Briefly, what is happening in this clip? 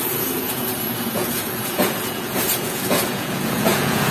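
Steady mechanical hum of a running machine.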